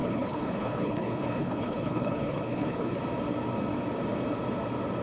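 A steady mechanical drone with faint, even whining tones above it, unchanging throughout; no distinct events.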